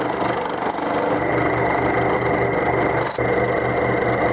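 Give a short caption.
Benchtop drill press running steadily with a high whine and a pulsing low hum while a circle-cutting bit cuts a hole through a board.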